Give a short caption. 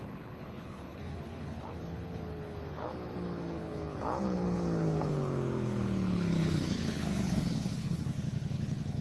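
2017 Yamaha MT-07's 689 cc parallel-twin through a Zard full exhaust system with the dB killer fitted.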